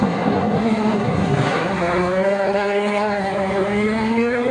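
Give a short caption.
Mitsubishi Lancer Evolution rally car's turbocharged four-cylinder engine revving through the gears, its pitch climbing and dropping back several times.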